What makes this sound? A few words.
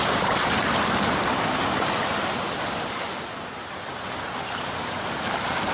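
ocean waves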